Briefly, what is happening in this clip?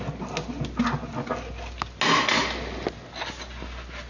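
Dishes being washed up by hand: plates, a glass and cutlery clinking and clattering as they are scrubbed and set down.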